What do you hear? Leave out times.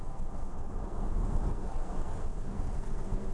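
Porsche sports car driving at road speed, heard from inside the cabin: a steady engine drone over road and tyre noise.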